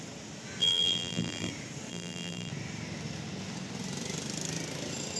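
A car door shuts with a sharp thud about half a second in, then a steady low engine rumble. Short high-pitched toots sound with the door shutting and again near the end.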